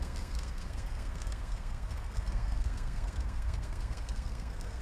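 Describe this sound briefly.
ChME3T shunting diesel locomotive running at low speed with a steady deep rumble from its six-cylinder diesel engine, with scattered light clicks and clanks as it moves its tank wagons.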